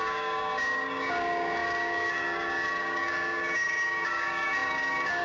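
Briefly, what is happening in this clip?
Russian Orthodox church bells ringing the Easter peal: many bells of different pitches struck together in a continuous, loud ringing.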